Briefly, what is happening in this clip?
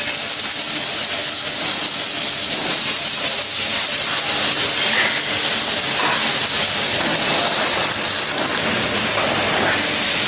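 Automated gantry welding of steel deck plates: steady welding-arc hiss with a faint machine hum underneath.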